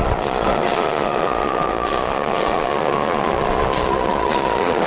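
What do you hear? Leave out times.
R68 subway train pulling into an underground station.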